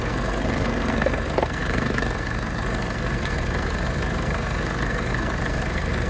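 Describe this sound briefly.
Diesel engine idling steadily, with a constant high-pitched whine running along with it.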